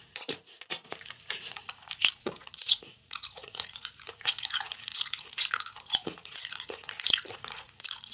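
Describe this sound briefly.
Close-miked chewing of a persimmon-shaped Japanese wagashi sweet: a dense, irregular run of short mouth clicks and smacks.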